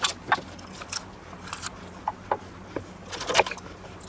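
Crisp snapping and crunching of raw red bell peppers as their cores and seed clusters are torn and cut out by hand. The snaps come irregularly, a few close together about three and a half seconds in.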